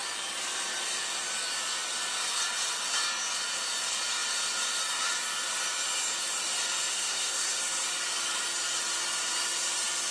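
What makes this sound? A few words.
woodworking tools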